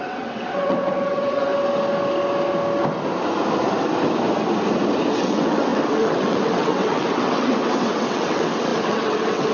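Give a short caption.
Keihan electric train running loudly past the platform.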